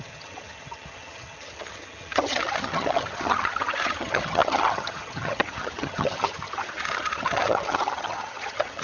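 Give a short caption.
Canoe paddling.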